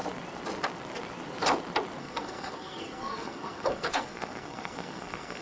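A few knocks and clunks on an aluminum jon boat as someone moves about and handles things in it: the loudest about a second in, and two more close together about three and a half seconds in.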